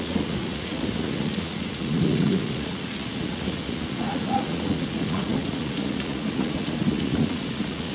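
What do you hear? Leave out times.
Heavy rain falling steadily through a thunderstorm.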